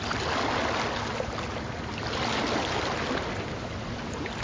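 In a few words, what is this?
water splashing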